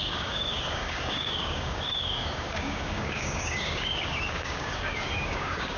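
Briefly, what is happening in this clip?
Whooper swan cygnets peeping.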